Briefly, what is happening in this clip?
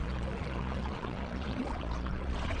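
Sea water splashing and sloshing as a horse and the man leading it wade through waist-deep water, a steady stream of small, irregular splashes.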